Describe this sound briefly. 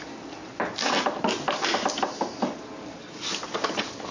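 Gloved hands handling and routing a rubber fuel hose and its plastic fittings in a car's engine bay.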